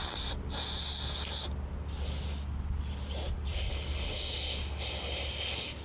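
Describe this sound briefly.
Aerosol carburetor cleaner sprayed in repeated hissing bursts through a red straw into the passages and emulsion tube of a Kohler XT675 mower engine's carburetor, blowing out the dirt.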